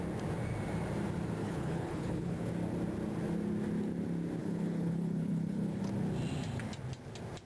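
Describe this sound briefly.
A steady low mechanical rumble that swells slightly.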